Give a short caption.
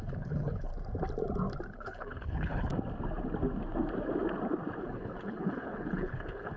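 Muffled water noise heard underwater: an uneven rushing and sloshing, with a few sharp clicks.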